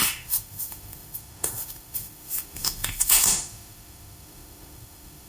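Sharp plastic clicks and small taps from liquid lipstick tubes being handled and uncapped; the loudest, a close pair of clicks, comes about three seconds in.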